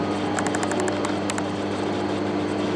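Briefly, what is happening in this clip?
Steady low hum of running aquarium equipment.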